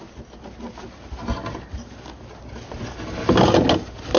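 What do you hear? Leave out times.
A steel muskrat body-grip trap being squeezed and reset by hand: its springs and jaws click and scrape.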